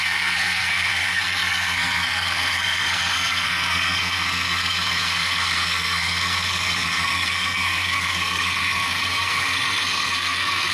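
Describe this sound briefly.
HO scale model diesel locomotives running past on the track, their motors and gears giving a steady mechanical whir.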